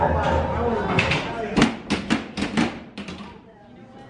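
People talking, then a quick, uneven run of about seven sharp knocks over roughly a second and a half.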